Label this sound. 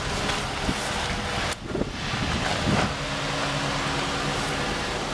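background noise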